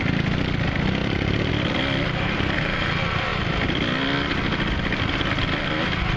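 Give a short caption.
Small off-road vehicle engine running while riding along, its revs rising and falling several times.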